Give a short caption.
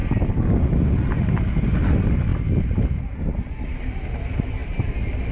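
Wind buffeting the camera microphone as a mountain bike descends a dirt trail at speed, mixed with tyre noise on the dirt and many short knocks from the bike jolting over bumps.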